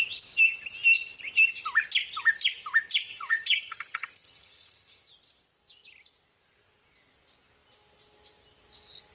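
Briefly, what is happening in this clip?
Small songbirds chirping.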